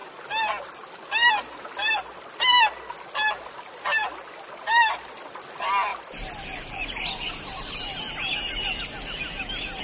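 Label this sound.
goose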